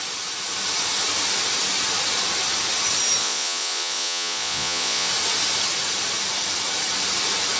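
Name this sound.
table saw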